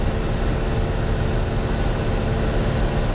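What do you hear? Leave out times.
Piper Warrior's four-cylinder Lycoming engine and propeller running steadily in flight, a constant drone heard inside the cockpit.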